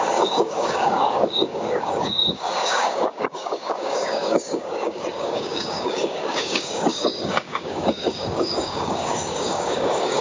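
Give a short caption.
Passenger train running along the track, heard from inside a carriage: a steady rattle and clatter of wheels and carriage.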